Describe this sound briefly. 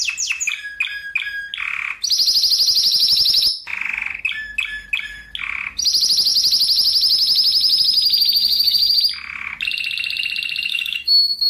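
Spanish Timbrado canary singing tight rolls.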